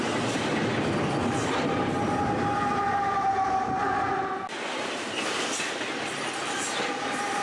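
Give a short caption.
Double-stack intermodal container well cars rolling past close by: a steady clatter and rumble of steel wheels on rail, with clicks from the rail joints.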